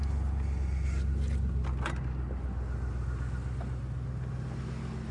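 Ford pickup truck's engine idling steadily, with a single sharp click about one and a half seconds in.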